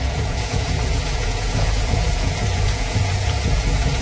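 Chopped tomatoes and onions frying in oil in a kadhai on a low flame: a steady, gentle sizzle.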